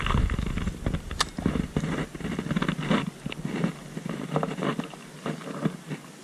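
Spinning reel being cranked to retrieve a cast lure: an uneven rattling and scraping, with one sharp click about a second in, thinning out toward the end.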